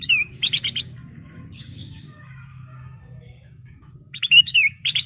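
Ruby-throated bulbul (kutilang emas) singing two short phrases, about four seconds apart. Each phrase opens with a few quick notes and a wavering whistle, then ends in a fast run of about five clipped notes. A faint low hum runs underneath.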